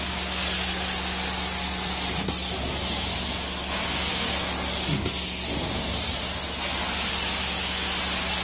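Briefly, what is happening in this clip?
Carpet-cleaning extraction wand spraying and sucking water through its head on carpet: a steady loud hiss of spray and suction over a constant low machine hum.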